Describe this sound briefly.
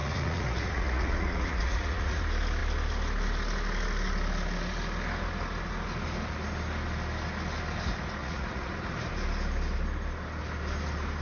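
John Deere 3650 tractor's diesel engine running steadily as the tractor is manoeuvred.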